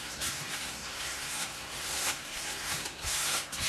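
Hand and paper towel rubbing and pressing over a paper envelope in a series of hissy strokes, smoothing down a glued piece that keeps peeling off.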